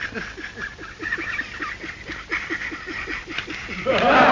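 A man chuckling in quick, soft, evenly spaced pulses, about five a second. Near the end a louder, fuller voice sound comes in.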